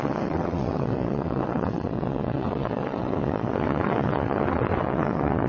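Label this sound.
wind noise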